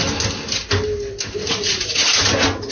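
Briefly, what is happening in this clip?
Metal baking tray pulled out of a small electric countertop oven and set down on the stovetop.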